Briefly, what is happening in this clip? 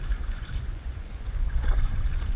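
Canoe being paddled: paddle blades dip and swish through the water in repeated strokes while water washes along the hull. A steady low wind rumble runs on the microphone, and there are a few light knocks.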